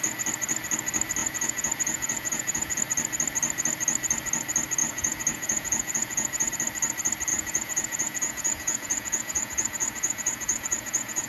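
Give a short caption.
Line boring machine turning its boring bar while a new cutting tool takes an intermittent cut through a pin hole in a steel excavator bracket: a steady high whine with a fast, even pulsing.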